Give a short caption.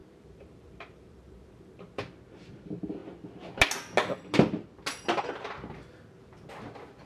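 A steel snap ring (retaining ring) and snap ring pliers clicking and clinking as the ring is picked up and worked back into place. Sharp metallic clicks come one at a time.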